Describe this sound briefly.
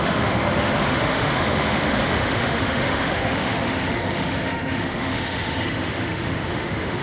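Heavy diesel engines running steadily.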